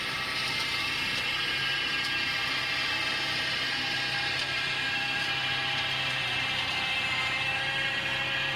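Hydraulically driven flail mulcher head of a GL1 Kompass Avant 500 tractor boom mower running at speed as it mulches dry grass: a steady high whine over the low hum of the tractor's engine.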